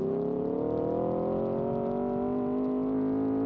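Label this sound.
motorcycle exhaust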